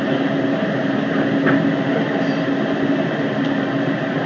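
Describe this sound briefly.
Steady low mechanical hum with a constant droning tone, heard through the general noise of a restaurant dining room.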